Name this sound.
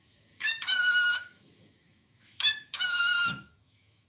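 cockatiel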